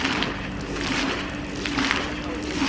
Skwer 1 Dywizji Pancernej WP, Warszawa, Pologne - Multimedialne Park Fontann (c)
Multimedialne Park Fontann (c), Warszawa
17 August 2013, ~12:00